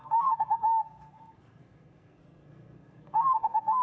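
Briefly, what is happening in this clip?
Crossbred zebra doves (perkutut) cooing.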